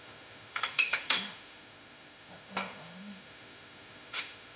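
Kitchenware clinking, metal utensils knocking against dishes or the pan: a quick cluster of clinks about a second in, the loudest, then single clinks near three seconds and again near four and a half.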